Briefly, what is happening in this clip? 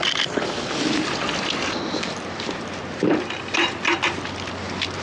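Steady low background noise with scattered sharp clicks and knocks.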